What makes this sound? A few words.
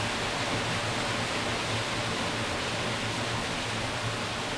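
waterfall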